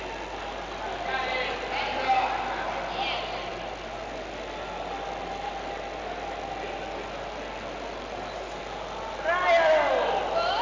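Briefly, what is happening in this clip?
Indoor arena crowd murmur with spectators' voices.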